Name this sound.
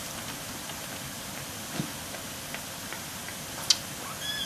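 kitten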